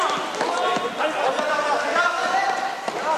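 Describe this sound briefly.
Basketball being dribbled on a sports-hall floor during a game: a few sharp bounces among players' voices and calls.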